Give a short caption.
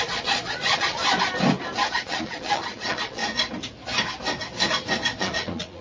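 A hacksaw blade sawing through blue PVC water pipe in rapid, repeated back-and-forth strokes.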